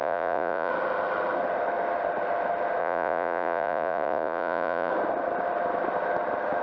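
Powered parachute's engine and propeller running steadily in flight, a constant drone with a few steady tones and no change in pitch.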